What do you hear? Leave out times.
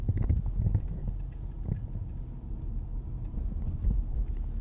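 Inside a Honda Civic pulling away and driving along a street.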